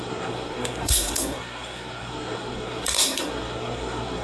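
Small metallic clicks from a Bersa Thunder 380 pistol's action being worked by hand with its magazine removed: a sharp click with a lighter one just after, about a second in, then another pair about three seconds in.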